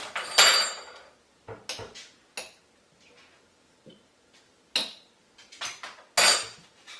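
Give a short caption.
Dishes and utensils clattering: a series of sharp clinks and knocks as kitchenware is handled and set down.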